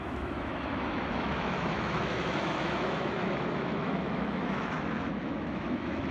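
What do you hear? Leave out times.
Formation of jet aircraft passing low overhead.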